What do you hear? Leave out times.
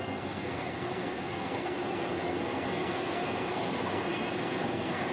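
Norfolk Southern GE D9-40CW diesel freight locomotive approaching and sounding its multi-chime air horn in three long blasts.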